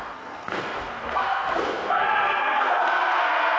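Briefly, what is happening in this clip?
Badminton rally.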